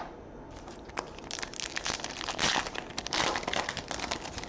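Shiny foil trading-card pack being torn open and its wrapper crinkled. A dense run of crackles starts about one and a half seconds in, with the loudest tears about two and a half and three and a half seconds in.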